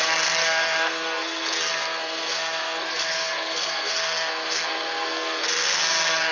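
A tricopter's electric motors and propellers buzzing steadily in flight, recorded by the phone mounted on the craft. The buzz eases slightly about half a second in and picks up again near the end.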